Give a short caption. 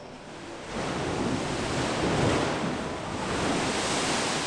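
Water rushing and breaking as a machine-made wave surges down a large wave flume.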